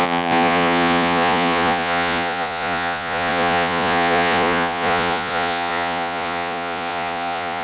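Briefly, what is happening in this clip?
JR East E257 series electric limited express train passing close by, its wheels clattering over the rail joints with a steady whine.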